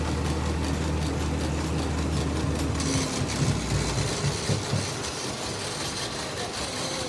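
Electric wood lathe running with a steady low hum, spinning a lacquered cot leg. About three seconds in, the hum gives way to another lathe running with a higher hiss, and a short sharp sound comes near the end.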